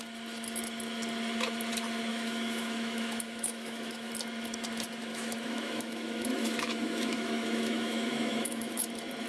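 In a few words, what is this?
metal parts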